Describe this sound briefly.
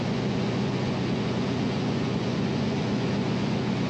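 Steady in-cabin drone of a de Havilland Beaver's nine-cylinder Pratt & Whitney R-985 radial engine and propeller in cruise flight.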